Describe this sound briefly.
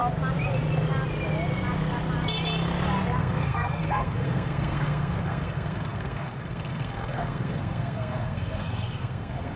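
Street noise: people talking in the background and motorcycles passing, over a steady low rumble.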